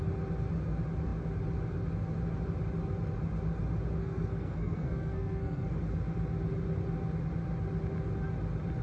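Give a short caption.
Steady engine and airflow noise inside the cabin of an Airbus A319 descending on arrival, heavy in the low end.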